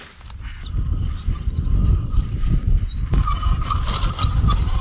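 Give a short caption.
Wind rumbling on the microphone during outdoor fence work.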